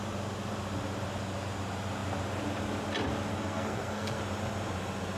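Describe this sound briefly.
A crawler excavator's diesel engine runs steadily as it swings a full bucket of soil over to the dump truck.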